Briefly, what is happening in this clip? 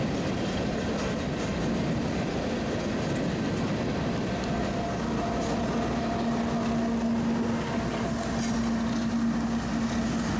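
A loaded freight train's cars roll past with a steady rumble and clatter of wheels on the rails.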